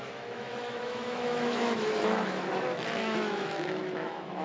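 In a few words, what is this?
race car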